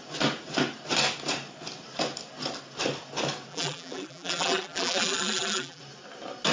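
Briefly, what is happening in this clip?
A printer working: rapid, irregular mechanical clicks and clacks, broken by a few longer stretches of steady motor whirring.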